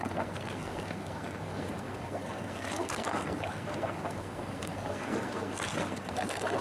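Boat engine running steadily at low speed, with water splashing against the hull in irregular bursts, the strongest about halfway through and again near the end.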